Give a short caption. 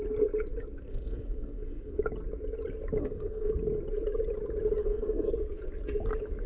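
Muffled underwater sound of a swimming pool as heard from a submerged camera: a steady hum and low gurgling water noise.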